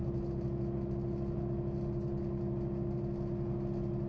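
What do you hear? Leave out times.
Onboard sound of a 2005 Mercedes-Benz Citaro O530G articulated bus with its Voith DIWA 3 automatic gearbox, driving along with a steady diesel drone.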